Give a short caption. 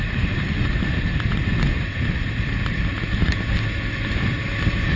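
Motorcycle riding noise: wind buffeting the camera microphone over the 2001 Kawasaki ZX-6R's inline-four engine running at cruise.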